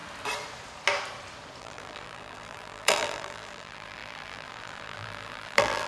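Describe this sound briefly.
Cooked chicken sizzling in an electric skillet.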